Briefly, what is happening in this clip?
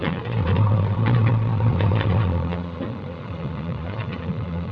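JCB backhoe loader's diesel engine running under load while the backhoe digs, its note swelling again and again as the arm works, with scattered knocks and scrapes of the bucket in earth and stones.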